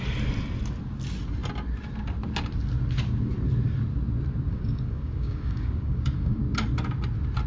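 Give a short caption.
Scattered light clicks and taps of an Allen wrench and plate-holder hardware being worked by hand, over a steady low rumble.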